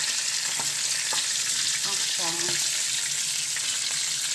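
Fresh sausages sizzling in hot oil in a frying pan, the water they were simmered in having cooked off so they now fry in the fat. A couple of short clicks sound in the first second and a half.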